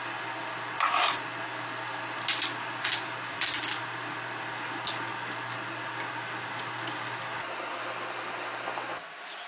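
A spoon clinking against a glass sauce boat as heaped sugar is tipped into the sauce, with several sharp clinks in the first four seconds. Fainter ticking from a pepper grinder follows.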